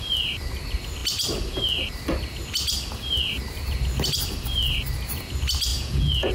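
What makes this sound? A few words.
chirp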